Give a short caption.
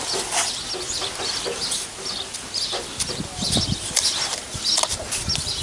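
Metal parts and hand tools clinking while a truck air compressor is being reassembled.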